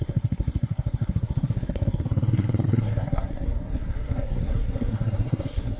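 Royal Enfield Meteor 350's single-cylinder engine thumping at low revs as the motorcycle rolls, getting louder about two seconds in as the throttle is opened.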